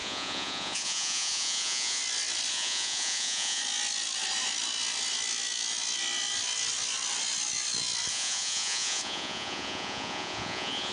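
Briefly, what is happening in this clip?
Electric angle grinder with a sanding disc running and abrading a board's surface: a steady motor whine under a loud, high scratchy hiss.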